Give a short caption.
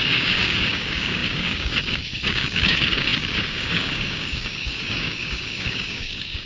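Mountain bike riding over a gravel dirt track: a steady rush of tyres crunching on loose gravel and the bike rattling over the bumps, with wind on the camera's microphone.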